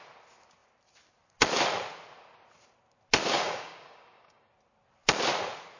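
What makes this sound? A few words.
pistol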